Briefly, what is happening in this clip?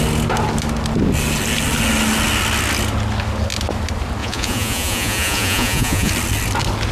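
Mountain bike ridden fast down a dirt forest singletrack: a steady rumble of tyres and wind, with frequent knocks and rattles as the bike hits bumps and roots, and stretches of freehub ticking while coasting.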